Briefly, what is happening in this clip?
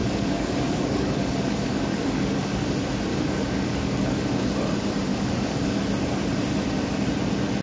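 Frecciarossa ETR 700 electric high-speed trainset pulling slowly away from the platform: a steady hum and rush with several faint, steady whining tones.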